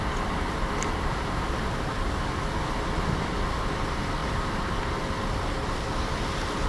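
Steady noise of a ferry under way, heard from the open deck: a low engine hum under rushing wind and water from the wake.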